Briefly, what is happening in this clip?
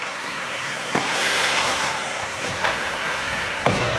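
Ice hockey play in a rink.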